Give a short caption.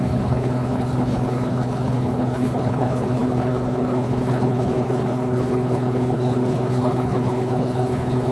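Steady electric hum of a trolleybus heard inside the cabin while it stands almost still: a low, even drone made of several fixed tones, with faint scattered ticks and clicks.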